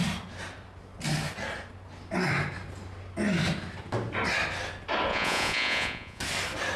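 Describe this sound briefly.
A weightlifter straining through a set.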